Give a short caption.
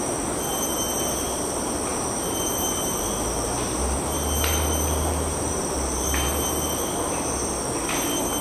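Forest insects calling.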